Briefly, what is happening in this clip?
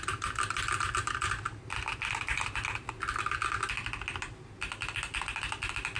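Typing on a Keychron Q11 mechanical keyboard.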